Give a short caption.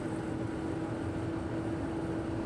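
Truck engine and tyre noise heard from inside the cab while driving at highway speed.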